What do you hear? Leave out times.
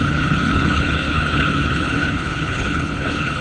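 Several motocross dirt bike engines idling and running slowly together, a steady drone.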